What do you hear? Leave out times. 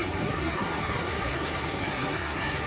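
Farm machinery engine running at a steady idle.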